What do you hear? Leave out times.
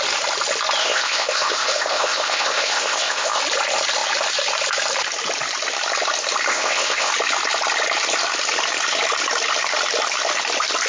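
Steady trickling and splashing of running water into a garden pond, shifting slightly in level a few times.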